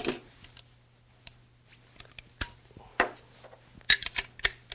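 Metal hand tools clattering on a wooden workbench as a T-handle wrench is set down, then a single sharp click and, near the end, a quick run of sharp metallic clicks as a socket is fitted onto a torque wrench.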